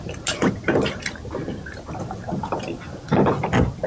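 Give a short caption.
Water sloshing and splashing, with irregular knocks and clunks of rigging gear being handled.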